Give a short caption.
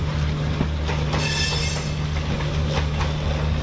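Passenger train coach rolling on the rails, heard from inside: a steady low rumble with wheel clicks over the rail joints.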